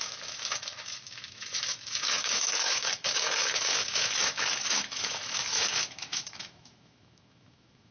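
Plastic packaging crinkling and tearing as a pack of cloth face masks is opened by hand, in irregular rustles that stop about seven seconds in.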